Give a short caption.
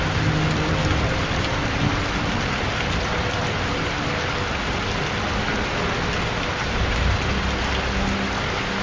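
Steady rain falling hard, with low rumbles of thunder swelling up now and then.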